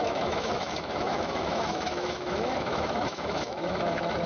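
An engine running at a steady idle, with people talking briefly over it.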